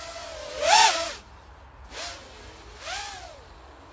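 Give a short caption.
Eachine Tyro99 FPV racing quadcopter's four 2206 2150 kV brushless motors and propellers in flight: repeated whines that swoop up and down in pitch as the throttle is punched and backed off, each with a rush of propeller air.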